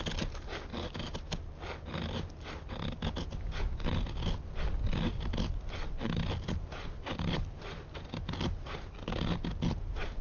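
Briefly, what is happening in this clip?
Enzo Trapper knife blade shaving curls off a stick of wood for a feather stick: a run of short, irregular scraping strokes.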